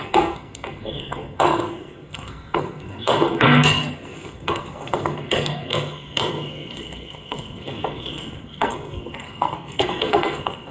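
A spoon stirring a thin yogurt-and-spice paste in a bowl, knocking and scraping against the bowl's sides in irregular clinks.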